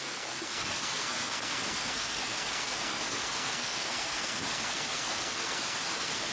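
Mountain stream rushing steadily over rocks, an even hiss of flowing water that grows fuller about half a second in and eases back near the end.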